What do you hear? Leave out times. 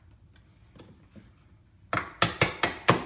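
Hammer striking a wood chisel, chopping a mortise for lock hardware in a wooden door. There are scattered single blows and short clusters.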